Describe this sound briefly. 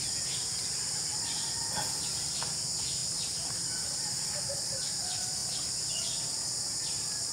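Steady high-pitched insect chorus, with a few faint clicks.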